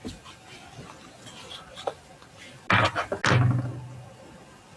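Two sharp knocks on a hard surface, about half a second apart, the second followed by a short low ring that fades within a second. Faint small clicks and rustles come before them.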